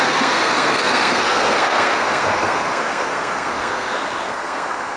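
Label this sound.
wind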